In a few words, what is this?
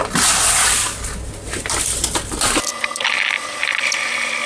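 rice pouring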